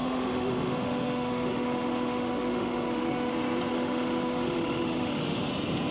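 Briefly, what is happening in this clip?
Electric Honda CRF450R conversion's QS138 v3 motor on a BAC8000 controller whining steadily under way, its pitch wavering up and down a little with the throttle, over a steady rushing noise.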